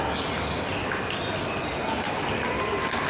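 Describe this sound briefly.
Puppy gnawing on a sandal's rubber strap: scattered soft clicks and scrapes of teeth on rubber, with brief light metallic jingles from its collar.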